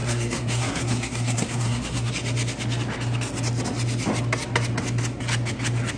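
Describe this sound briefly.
Stiff bristle paintbrush scrubbing paint over the rough paper clay surface of a pumpkin prop in quick repeated scratchy dry-brush strokes, over a low steady pulsing hum.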